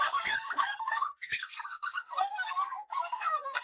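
Two women laughing loudly together, high-pitched and almost without pause.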